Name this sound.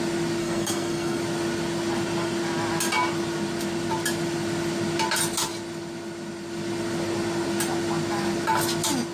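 cooking utensils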